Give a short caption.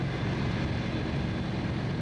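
Boeing E-3D Sentry's four CFM56 turbofan engines running, heard inside the cockpit as the aircraft rolls along the runway: a steady rumble with thin whining tones over it and a few faint knocks.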